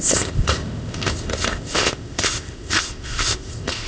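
A deck of tarot cards being shuffled by hand, with sharp card snaps coming about twice a second.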